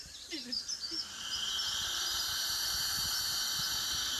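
Komodo dragon giving a long threat hiss, a loud breathy rush that starts about a second in and holds steady without a break.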